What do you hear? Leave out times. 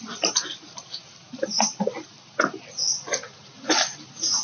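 Macaque sounds: short high squeaks and soft clicks, scattered with quiet gaps.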